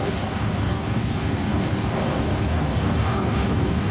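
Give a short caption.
Steady, loud rumble of a motion-base dark-ride vehicle pulling away into a dark tunnel, with a faint steady hum over it.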